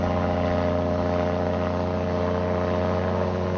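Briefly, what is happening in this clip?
Large diesel engine of a heavy earthmoving machine running at a steady, held speed.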